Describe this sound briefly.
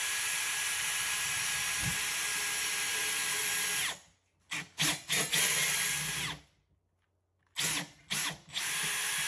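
Cordless drill drilling into the metal oven door frame.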